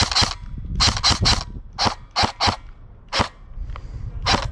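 Airsoft gun firing: two quick bursts of three or four sharp snapping shots, then about five single shots spaced out over the next few seconds.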